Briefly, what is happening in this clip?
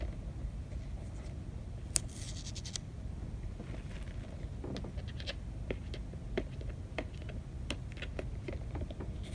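A key scraping and picking at the plastic wrap and security sticker on a plastic DVD case.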